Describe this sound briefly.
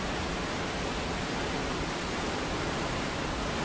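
Steady rushing of a mountain waterfall, an even, unchanging roar of falling water.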